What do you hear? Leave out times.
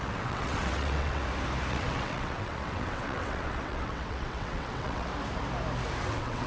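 City street traffic.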